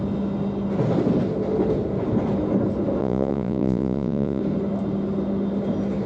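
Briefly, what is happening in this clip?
Running noise inside a stainless-steel passenger coach of a train travelling at about 90 km/h: a steady rumble of wheels on rail with a constant low hum.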